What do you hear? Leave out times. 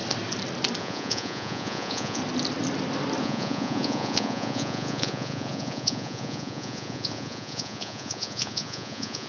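Hot oil sizzling steadily in a frying pan as cilor (starch balls in egg) fry, with many small crackles and pops throughout.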